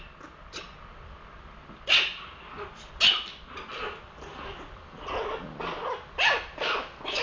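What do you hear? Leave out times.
Puppies play-fighting, with short sharp yips and barks and growling in between.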